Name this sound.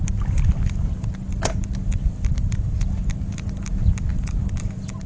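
fishing line spool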